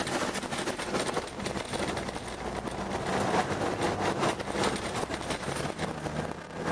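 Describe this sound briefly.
Car engine heard from inside the cabin as the car is driven on a rutted ice and snow track, revving up and dropping back several times as it accelerates and shifts. Frequent knocks and rattles from the car running over the rough, rutted surface.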